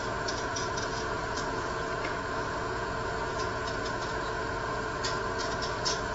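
Paring knife peeling potatoes over a metal pan: faint, irregular small clicks and scrapes, the sharpest about five and a half seconds in, over a steady low background hum.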